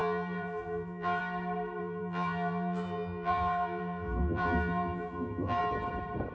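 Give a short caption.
Church bells tolling the death knell: the big bell swinging in full peal, with tolled strokes on a smaller bell.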